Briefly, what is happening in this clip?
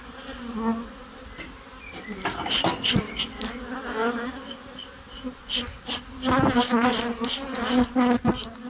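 Honeybees buzzing steadily over an opened hive, a continuous hum.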